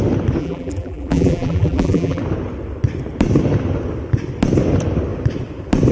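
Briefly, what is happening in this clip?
Absolute Fireworks 'Rolling Thunder' 150-shot 30 mm cake firing shot after shot.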